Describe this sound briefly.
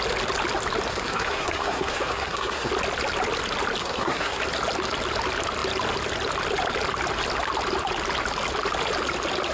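Shallow stream flowing steadily over rocks: a constant rush of water full of small splashes and trickles.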